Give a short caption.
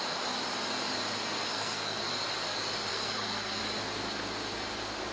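Steady city street ambience: a constant hum of distant traffic.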